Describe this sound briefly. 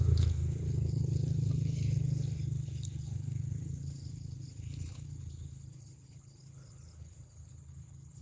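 Insects chirping outdoors.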